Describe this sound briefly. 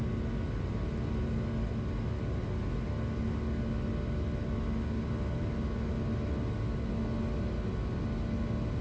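Jet airliner cabin noise in the climb: the engines and airflow make a loud, steady low rumble, with steady humming tones above it.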